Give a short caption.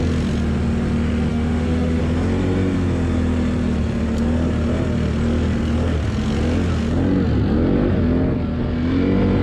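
ATV engine running hard, its revs rising and falling several times.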